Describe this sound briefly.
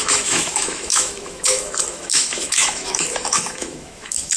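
Close-up eating sounds of a person eating rice and chicken curry by hand: wet chewing and lip smacking, with many irregular sharp mouth clicks.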